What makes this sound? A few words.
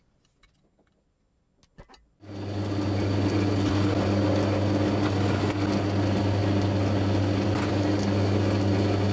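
power drill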